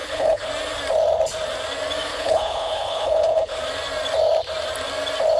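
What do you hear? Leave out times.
Small electric drive motors and plastic gearbox of a radio-controlled toy bulldozer whining as it crawls on its tracks and pushes loose soil, the pitch rising and falling as it speeds up, slows and reverses.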